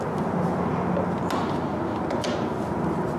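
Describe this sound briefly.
Jump-starter cable clamps clacking and snapping as they are clipped onto a lawn mower battery's terminals.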